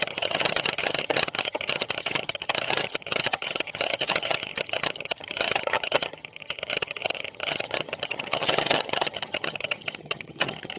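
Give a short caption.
Mountain bike rattling and clattering over a rocky trail, heard from a camera mounted on the bike: a dense run of rapid knocks and clicks over a steady hiss.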